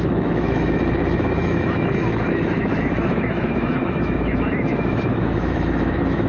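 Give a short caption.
Helicopter engine and rotor noise heard from inside the cabin, loud and steady throughout.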